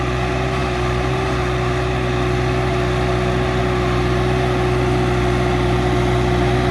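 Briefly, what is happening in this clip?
New Holland TT4.75 tractor's diesel engine running steadily under load while ploughing, growing louder as the tractor comes closer.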